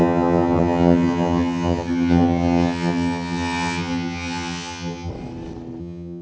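Electric brushless motor and propeller of a large radio-controlled model plane, an NTM 50-50 580kv motor on 5S, whining as the plane taxis. From about halfway the pitch wavers up and down, and the sound fades out toward the end.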